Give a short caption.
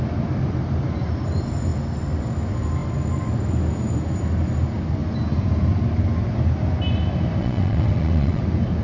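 Steady low rumble of distant city traffic, with brief faint high-pitched squeals scattered through it.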